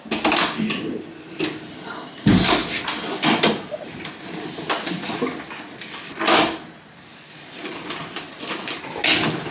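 Handling noises of a person moving about a small room with a canvas tote bag: a few short, irregular rustles and light knocks, the loudest about two-thirds of the way through.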